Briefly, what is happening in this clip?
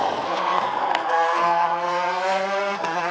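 Rally car engine at full throttle, its pitch climbing again and again and dropping away between, as it shifts up, lifts and accelerates through the stage. The sound cuts off suddenly a few times.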